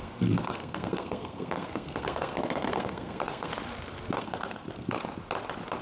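Fireworks display: a deep boom of a bursting aerial shell about half a second in, then clusters of rapid crackling pops from crackle-effect shells through the rest.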